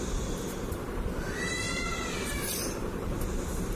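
A single short animal cry, rising and then falling in pitch, about halfway through, over a low steady background hum.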